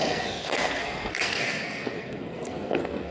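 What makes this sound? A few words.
fireworks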